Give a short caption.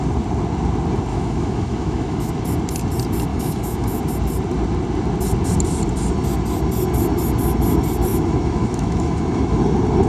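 Steady city street noise, a low traffic rumble.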